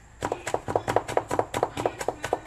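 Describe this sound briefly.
Rapid chopping of peeled garlic with a cleaver-style knife on a wooden cutting board.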